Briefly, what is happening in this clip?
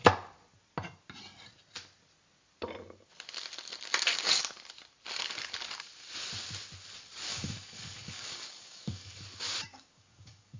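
Chef's knife cutting carrot on a wooden cutting board.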